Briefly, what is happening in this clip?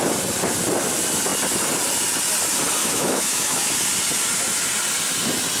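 Steady hiss of escaping steam from the steam locomotive LMS Jubilee 45596 Bahamas.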